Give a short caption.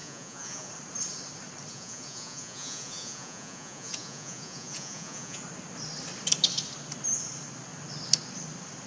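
Steady, high-pitched outdoor insect buzz.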